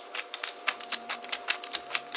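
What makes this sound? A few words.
banknotes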